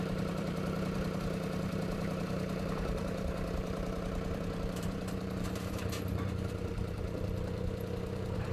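Mini truck's small engine idling steadily and evenly, running again after sitting unused for almost two years.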